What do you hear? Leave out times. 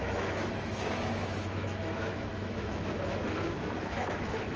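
Freight train cars rolling past at close range, the wheels clacking and rumbling steadily over the rails.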